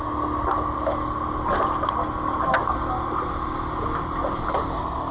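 Sharp clicks and taps, roughly one a second, as a hooked freshwater drum is handled and unhooked in a mesh landing net. A steady low hum runs underneath.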